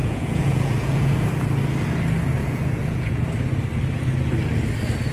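Motorcycle engine idling steadily, a low even hum that stops abruptly near the end.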